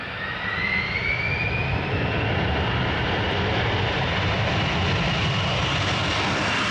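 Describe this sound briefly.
Boeing 767-200ER twin-jet engines growing louder as the airliner comes in low and passes close.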